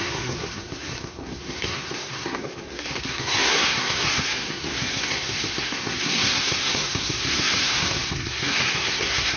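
A plastic mix packet crinkling as falooda mix is shaken out of it into boiling milk, with a silicone spatula stirring and scraping in the pan. A rough, uneven noise that swells about three and a half seconds in and dies away at the end.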